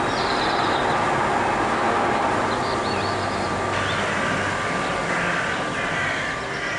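Outdoor city ambience with crows cawing a few times over a steady background hiss. It fades out near the end.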